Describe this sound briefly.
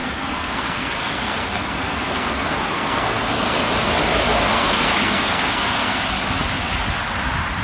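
A car passes on a wet road.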